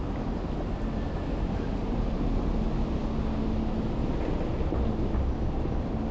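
Steady low rumble of vehicle noise with a constant low hum.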